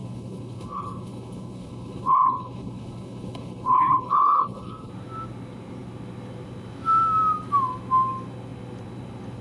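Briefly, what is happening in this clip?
A person whistling a slow, wandering tune in short phrases of held and gliding notes, over a steady low hum.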